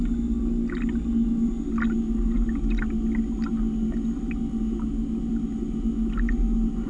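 Steady low hum of a spinning rotor sail and its drive motor, holding one constant tone, with small water splashes and laps against the boat's hulls scattered through.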